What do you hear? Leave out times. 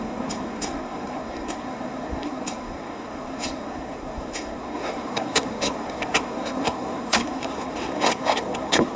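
A knife whittling a wooden stick: a string of irregular, sharp cuts and scrapes of the blade through the wood.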